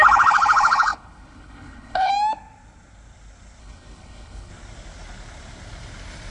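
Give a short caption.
Emergency vehicle sirens on passing vehicles.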